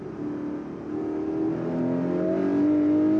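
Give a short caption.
Porsche 718 Cayman GTS 4.0's naturally aspirated 4.0-litre flat-six accelerating hard, its pitch climbing as it gets louder.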